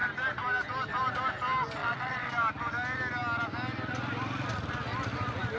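Market bustle: several people talking close by. A motorcycle engine runs through the middle, fading out near the end.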